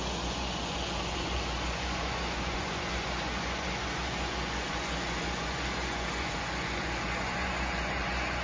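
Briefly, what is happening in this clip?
Massey Ferguson 385 tractor's four-cylinder diesel engine running steadily under load, driving a wheat thresher, with the thresher's steady rush of noise as straw is fed through and blown out.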